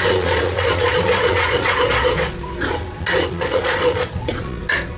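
Metal spoon stirring and scraping a thick masala paste in a steel kadai, with three sharp clinks of the spoon against the pan, the loudest just after the start.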